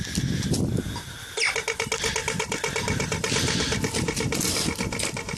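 Australian pedestrian crossing signal changing to walk: a short falling zap tone about one and a half seconds in, then rapid, even ticking that carries on. Before it comes a low rumble.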